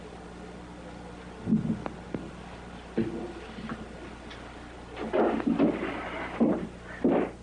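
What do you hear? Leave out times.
A series of sharp knocks and clicks.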